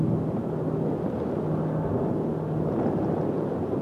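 Jet airliner's engines rumbling steadily, a deep continuous roar with a faint low hum running through it.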